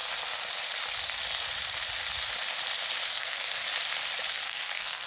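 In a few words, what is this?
frying food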